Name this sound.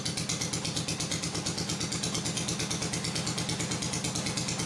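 tractor engine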